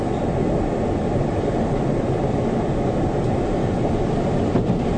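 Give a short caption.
Class 171 Turbostar diesel multiple unit running at speed, heard from the driver's cab as a steady loud rumble of engine and wheels on rail.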